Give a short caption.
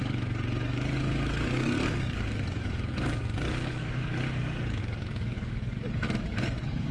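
ATV (quad bike) engine running steadily under way on a bumpy dirt trail, with scattered knocks and rattles from the ride.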